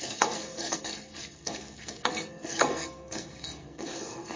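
A spatula scraping and clinking against a kadai as it stirs a tempering of dried red chillies, panch phoron, turmeric and salt in hot oil, with a light sizzle under it. The scrapes come in uneven strokes, with sharper clinks about half a second, two and a quarter, and three seconds in.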